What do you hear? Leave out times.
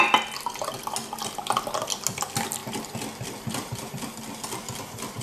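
Large wire hand whisk beating a body-cream emulsion in a Pyrex glass measuring jug, its wires clicking and scraping rapidly against the glass.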